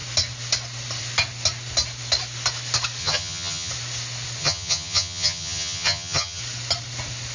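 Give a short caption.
Diced chicken sizzling in a wok just after soy sauce and oyster sauce go in.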